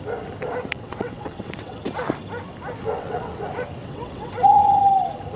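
A single clear, steady hoot lasting nearly a second, like an owl's call, about four and a half seconds in. It sits over faint night sounds made of scattered small clicks and rustles.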